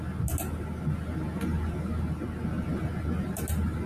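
Two computer mouse clicks, each a quick press-and-release pair, about half a second in and again near the end, over faint room tone.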